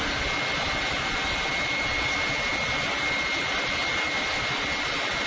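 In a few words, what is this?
machinery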